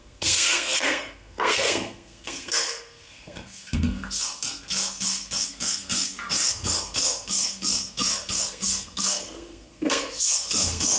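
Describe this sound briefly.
Hand trigger spray bottle pumped rapidly onto a metal range-hood grease filter.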